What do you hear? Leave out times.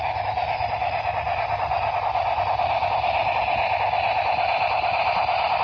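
Model freight train rolling past close by.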